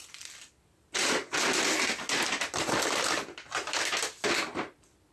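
Crinkling and rustling of paper wrapping and small plastic-wrapped packets being taken out of a box, in several bursts starting about a second in.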